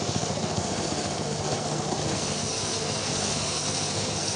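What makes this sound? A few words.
threshing machine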